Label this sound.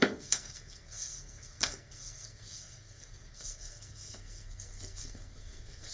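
masking tape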